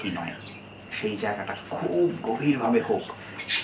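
A cricket trilling in one steady, high, even pitch behind a man's speaking voice, with a short pause in the talk about a second in.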